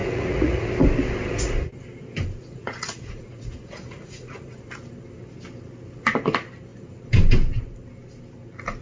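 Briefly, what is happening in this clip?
A plastic bottle of carbonated lemon-lime soda is poured into a glass mug.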